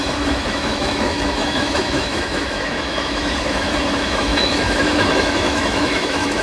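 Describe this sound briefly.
Freight cars of a mixed freight train rolling past: a steady rumble with the clickety-clack of steel wheels over rail joints, and thin high squealing tones from the wheels.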